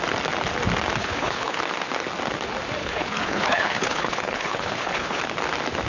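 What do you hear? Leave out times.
Steady rain pattering close to the microphone, a dense run of small drop ticks over a soft hiss.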